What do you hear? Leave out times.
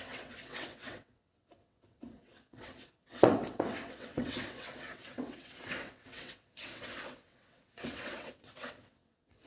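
Spoon stirring and scraping flour into water in a plastic mixing bowl to make bread dough.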